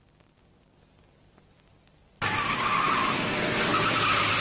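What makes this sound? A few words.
car tyres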